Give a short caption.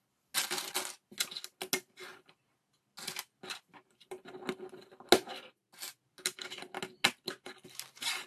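Plastic LEGO bricks clattering and clicking as pieces are picked out of a loose pile on a hard tabletop and pressed together, in irregular bursts of sharp clicks with short pauses between.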